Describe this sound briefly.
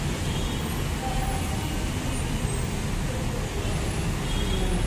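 Steady motor-vehicle noise: a low, even rumble with faint wavering tones.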